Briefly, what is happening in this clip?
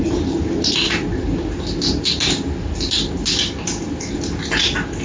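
A cat chewing raw fish giblets from a plate: quiet, irregular wet clicks and smacks of its mouth.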